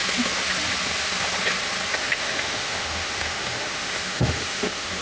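Salted shredded cabbage sizzling with a steady hiss in a hot pan, with a few light knocks, the loudest about four seconds in.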